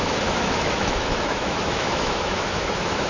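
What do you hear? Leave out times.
River rapids rushing steadily over rock, an even whitewater rush.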